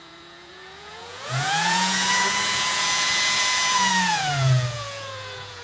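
Dell PowerEdge R710 server fan, speed set by a fan controller knob, spinning up from a low hum to a loud high whine with rushing air, holding at top speed for about two seconds, then winding back down to a lower whine.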